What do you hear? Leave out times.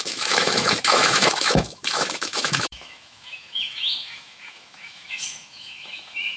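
A large knife chopping leafy green plants on a log: crunching and rustling with three sharp chops.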